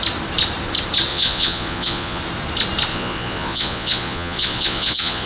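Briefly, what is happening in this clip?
Small songbirds chirping in quick repeated series of short high notes over the steady rush of a flowing stream.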